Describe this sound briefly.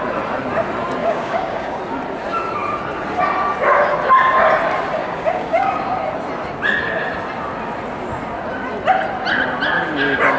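Dogs barking and yipping in short, sharp calls at irregular intervals, over a steady background of crowd chatter.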